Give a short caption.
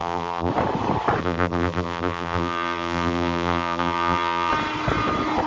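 Moving express train heard from an open coach door: the rumble and clatter of wheels on the rails.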